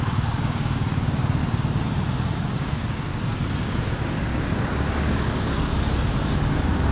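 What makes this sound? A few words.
vehicle engine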